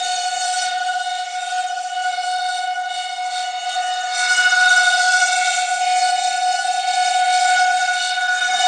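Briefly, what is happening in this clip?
Federal Signal 2001-SRN rotating tornado siren sounding its steady Alert tone.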